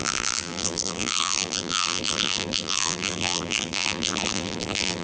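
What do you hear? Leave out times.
Close-miked biting and chewing of shell-on marinated raw crab, with many quick, crisp crunches and crackles of shell between the teeth. A faint steady hum runs underneath.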